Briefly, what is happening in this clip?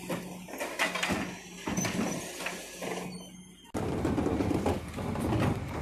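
Refuse truck's rear compaction body and bin lifters at work: a steady hydraulic hum under irregular scraping, creaking and knocking as the packer moves rubbish through the hopper. Green wheelie bins clatter against the lifter as they are raised and tipped.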